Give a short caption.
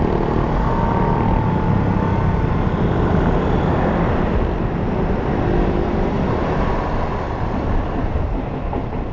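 Motorcycle riding in city traffic, a steady low rumble of engine and wind on the microphone.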